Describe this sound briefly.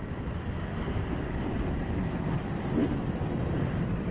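Off-road dirt bike engine being ridden on a trail.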